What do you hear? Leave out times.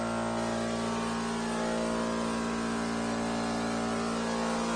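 Steady machine hum at a fixed pitch, slowly growing louder.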